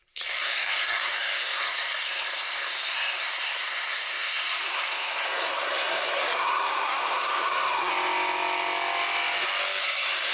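Flex cordless jigsaw with a clean wood blade cutting through a poplar board. The saw starts about half a second in and runs steadily under load, its tone shifting partway through the cut, then stops suddenly near the end.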